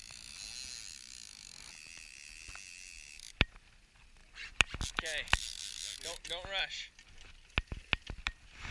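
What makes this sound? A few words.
fishing reel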